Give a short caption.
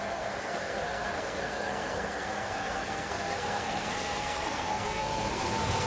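Cinematic sound-design riser: a steady noisy wash with faint tones that slowly climb in pitch.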